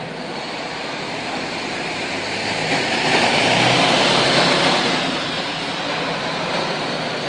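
MAN Lion's Coach diesel coach driving past close by. Its engine and tyre noise swell to a peak about three to four seconds in as the rear-engined coach goes by, then fall away as it pulls off.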